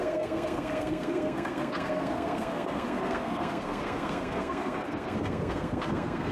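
Alstom Citadis low-floor tram rolling past close by on street track: a steady rolling rumble with a single tone that fades out in the first second or two, and a few light clicks. The sound drops away suddenly near the end.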